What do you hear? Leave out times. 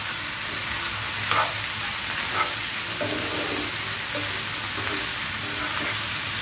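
Bottle gourd greens and stems (lau shak) sizzling in a nonstick frying pan as they are stirred and tossed with a spatula. There is a steady sizzle, with a few sharp clicks of the spatula against the pan.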